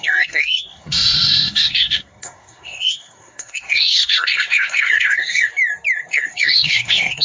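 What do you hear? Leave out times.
Common ioras singing back and forth in loud repeated phrases: quick series of sweeping whistled notes and, later, long level whistles that break into trills. Harsh chattering bursts between the phrases are the female's chatter.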